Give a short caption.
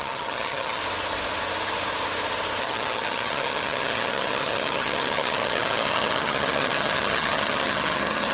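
John Deere 9620RX quad-track tractor's diesel engine running under load as it pulls a Vaderstad TopDown disc cultivator through the soil.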